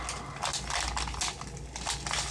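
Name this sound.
plastic packaging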